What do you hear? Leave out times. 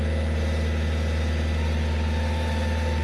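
An engine running steadily at constant speed.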